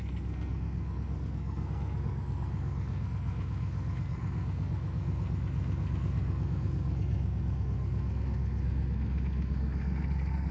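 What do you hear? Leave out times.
A 1964 Studebaker Avanti's 289 V8 idling steadily.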